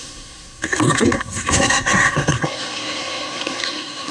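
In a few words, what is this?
juicer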